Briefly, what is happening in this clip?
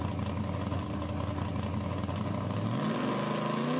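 Car doing a burnout: the engine holds a steady note.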